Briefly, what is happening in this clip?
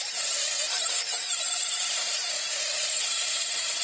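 Cordless angle grinder grinding down welds on the steel heater channel of a 1954 VW Beetle, running steadily with a high whine whose pitch wavers slightly as the disc bears on the metal.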